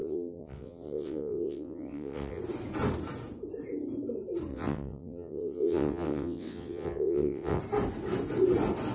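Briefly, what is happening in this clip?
A flock of domestic Andijan pigeons cooing, one low coo after another overlapping.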